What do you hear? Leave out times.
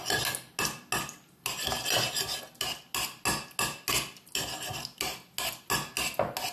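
Metal spoon stirring and mashing jam in a dish, clinking and scraping against it in quick, uneven strokes.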